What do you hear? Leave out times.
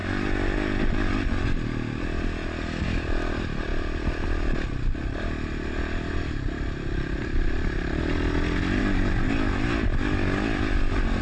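Dirt bike engine running hard, its revs rising and falling continuously as the bike is ridden over a rough, rutted dirt track.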